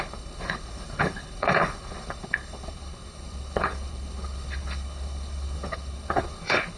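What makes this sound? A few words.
wood strips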